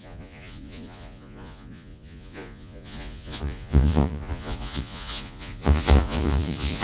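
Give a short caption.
Rustling, scratching and crinkling from a kitten playing on a plush fabric blanket with a feather wand toy, in scattered bursts with sharp clicks.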